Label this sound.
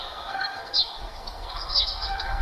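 birds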